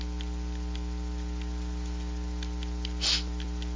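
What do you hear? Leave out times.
Steady electrical mains hum with a stack of fixed tones, and faint scattered clicks.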